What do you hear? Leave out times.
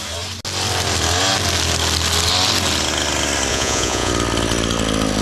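Echo two-stroke string trimmer running steadily at high revs.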